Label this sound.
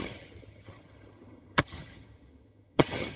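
firework cake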